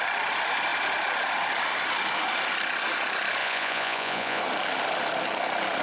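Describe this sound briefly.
Helicopter descending to a low hover just above the ground, its turbine whine and rotor noise steady and loud.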